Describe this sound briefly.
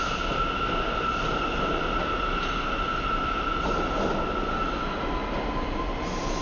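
New York subway train of R179 cars pulling out through the station into the tunnel: steady rumble with a continuous high-pitched wheel squeal.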